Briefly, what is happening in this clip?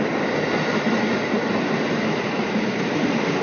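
A train running by on the rails.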